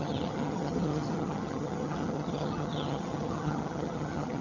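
Outdoor ambience: a constant high whine under faint bird chirps, two short pairs of falling notes, with a faint distant voice about a second in and a single soft knock late on.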